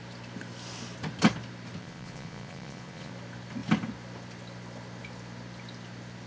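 Steady low hum with two sharp knocks about two and a half seconds apart, the first the louder.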